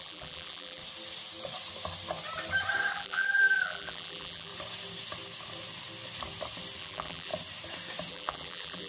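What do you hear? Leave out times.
A spatula stirs and scrapes onion, chilli and garlic masala sautéing in a non-stick pan, with a steady frying sizzle and scattered scraping ticks.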